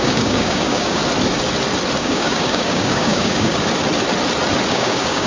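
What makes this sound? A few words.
thunderstorm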